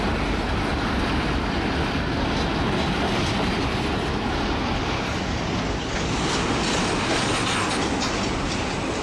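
A freight train's intermodal container cars rolling past, a loud, steady rumble of steel wheels on rail with clicking over the rail joints.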